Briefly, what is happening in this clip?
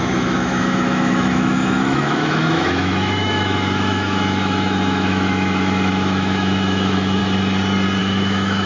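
Off-road 4x4's engine heard from inside the cab, running steadily at low speed while crawling through muddy ruts.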